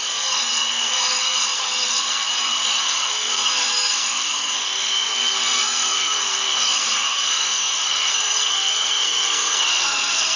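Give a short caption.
Electric circular saw starting up and running steadily with a high motor whine while it cuts through wooden boards.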